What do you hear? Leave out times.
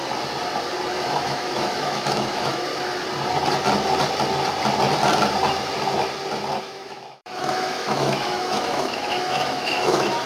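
Electric mixer whipping chantilly cream with cold milk.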